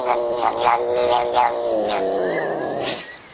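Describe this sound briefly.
A tortoiseshell cat yowling in two long, drawn-out cries that slide down in pitch, with a short pause between them.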